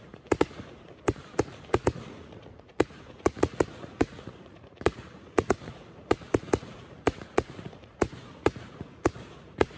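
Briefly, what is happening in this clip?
Fireworks finale barrage: a rapid, irregular stream of sharp bangs and reports.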